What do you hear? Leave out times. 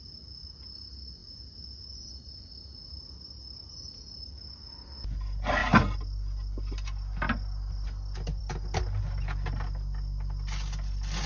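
Insects chirring at night in a steady, continuous high trill.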